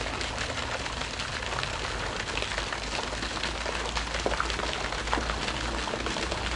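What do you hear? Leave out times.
Garden pond fountain splashing steadily onto the water, a dense even patter of falling drops.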